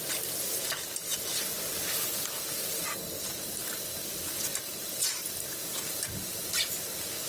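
Onion and okra pakoras sizzling as they deep-fry in hot oil in a wok, while a perforated metal skimmer turns them and clicks against the pan now and then.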